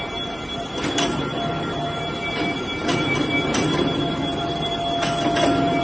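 Steady mechanical noise with a constant high-pitched whine and a few sharp clicks and knocks through it.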